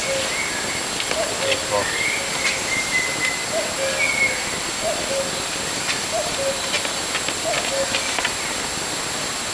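A bird in the woods repeating a short two-note call, the second note lower and longer, about once a second. A few faint sharp clicks and taps are scattered through it.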